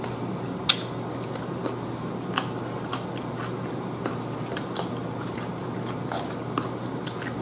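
Raw cucumber slices being bitten and chewed close up, a crisp wet crunching with irregular sharp clicks, the loudest about half a second in.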